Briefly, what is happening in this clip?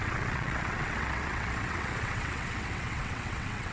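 Aircraft piston engine with a DUC Cobra constant-speed propeller running steadily on the ground, during a ground test run.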